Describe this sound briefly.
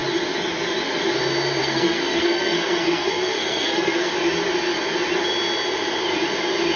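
3D printer running: a steady motor and fan hum.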